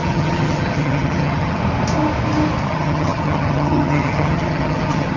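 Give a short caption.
Scania CN270UB city bus driving, heard from inside the passenger cabin: a steady drone of engine, drivetrain and road noise with a faint held whine on top.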